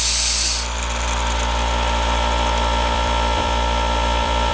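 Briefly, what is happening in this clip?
Milling machine spindle motor running under a steady hiss.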